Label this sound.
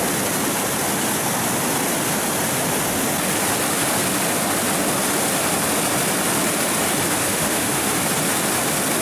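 stream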